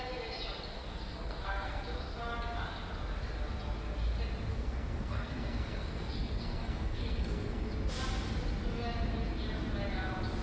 Bruxelles, gare du Midi, Voie 3 / brussels, Midi Station, platform 3. A symphony for trains and a lady speaking in the microphone.